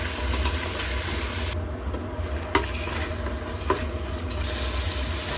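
Sliced pork frying in oil in a stainless steel pot, a steady sizzle as it is stirred with wooden chopsticks, with a couple of light clicks partway through.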